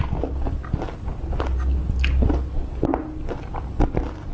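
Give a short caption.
Close-miked biting and chewing of tanghulu, candied fruit on a skewer: the hard sugar shell cracks in many sharp, closely spaced crunches all through, with chewing in between.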